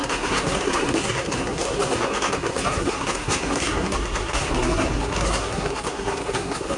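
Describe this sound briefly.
Diesel train running along the track: a steady engine drone under the quick clickety-clack of wheels over the rails.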